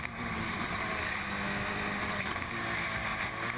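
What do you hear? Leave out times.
Ford Fiesta RS WRC rally car's 1.6-litre turbocharged four-cylinder engine driven hard.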